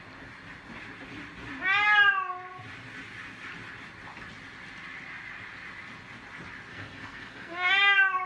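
Domestic cat meowing twice while being bathed, two long meows about six seconds apart, each rising and then falling slightly in pitch, over a steady hiss.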